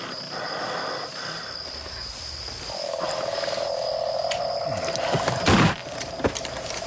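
Night chorus of frogs trilling over a steady high insect drone. About five and a half seconds in, a single sharp gunshot cuts through, by far the loudest sound.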